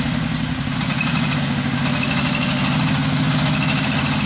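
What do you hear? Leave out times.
Engine of a small motorised tipping dumper carrying a full load, a steady low drone that grows gradually louder as the machine approaches.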